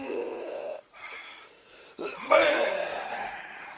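A man's drawn-out, pitched cry of pain, cutting off about a second in. A sharp crack a little after two seconds sets off a second, louder cry that fades away near the end, the sound of a staged blow landing and the opponent reacting to it.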